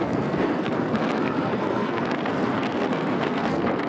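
Wind rushing and buffeting over the microphone of a camera in flight, steady throughout.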